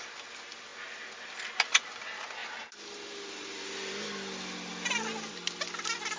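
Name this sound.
intercooler pipe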